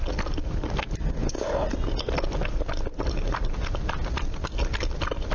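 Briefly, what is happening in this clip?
Close-miked chewing of chewy tteokbokki rice cakes in thick spicy sauce: dense wet smacking and sticky mouth clicks.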